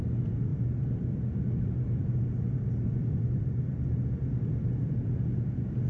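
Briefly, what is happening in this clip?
Steady low drone inside the cabin of an Embraer 145 regional jet climbing after takeoff: its two rear-mounted Rolls-Royce AE 3007 turbofans and the rush of air over the fuselage, with no change in level.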